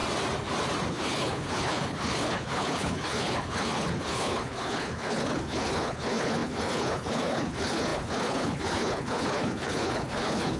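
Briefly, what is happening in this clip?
Reciprocating multi-blade gang saw cutting a stone block into slabs: the blade frame rasps back and forth through the stone in a steady, even rhythm.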